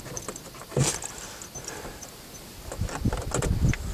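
Handling noises inside a car's cabin: a single sharp click about a second in, then a quiet stretch, then a cluster of clicks and light rattles near the end as switches, keys and the camera are handled.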